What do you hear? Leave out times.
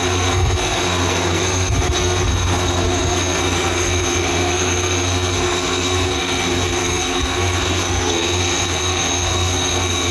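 Agricultural spraying drone hovering, its multirotor propellers giving a steady hum of several tones.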